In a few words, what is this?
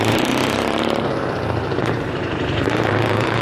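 truck engine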